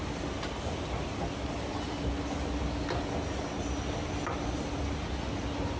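City street background: a steady low rumble of traffic with a constant hum, broken by three sharp clicks.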